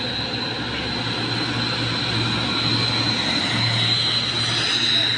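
Diesel trucks and a car going by at close range: engine drone and tyre noise that swell to a peak about four and a half seconds in, then ease off, with a steady high whine behind.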